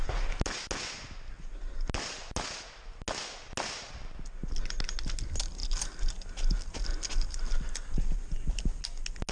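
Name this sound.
revolver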